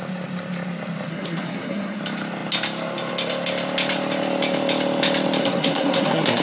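Small red trail motorcycle's engine running steadily at moderate speed as the bike rides around and approaches, growing louder toward the end. Scattered light clicks are heard in the middle.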